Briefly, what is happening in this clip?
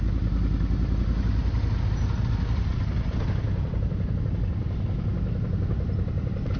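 Motorcycle engine running under way, a steady low rumble whose pitch rises and falls a few times as the rider works the throttle.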